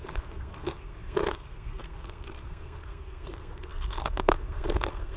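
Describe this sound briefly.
Crisp fried banana chips being bitten and chewed close to the microphone: a string of sharp, irregular crunches.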